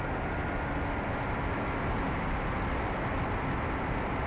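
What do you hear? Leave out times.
Brushless electric motor and 9x6 propeller of a Bixler 2 RC plane running in flight, heard from the plane itself: a steady motor whine under heavy wind rush.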